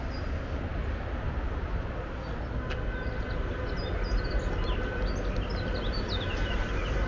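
Outdoor city ambience: a steady low rumble under a constant background hiss, with a small bird chirping in quick, short high notes from about three seconds in.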